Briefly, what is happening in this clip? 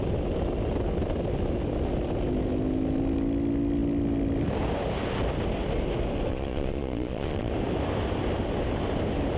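Single-cylinder engine of a KTM 690 SMC R supermoto with an aftermarket Wings exhaust, revving up through the gears. The pitch climbs repeatedly and drops sharply at each quick upshift, a few times over, over a steady rush of wind.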